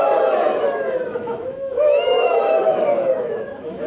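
Drawn-out, high-pitched voices in two long stretches that rise and fall in pitch. The second stretch starts about halfway through.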